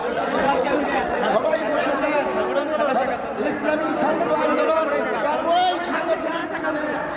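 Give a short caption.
Crowd of men talking over one another, a steady overlapping chatter of many voices in a large hall.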